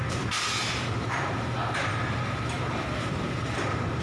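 Container being lowered by a crane spreader: a steady machinery hum with a thin high whine, and a few metal knocks from the container and spreader, the loudest about half a second in.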